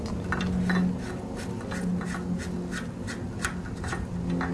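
A 17 mm wrench clicking and scraping on a metal injector line nut as the fitting is loosened to bleed air from the fuel lines. Irregular sharp clicks, with a steady low hum underneath.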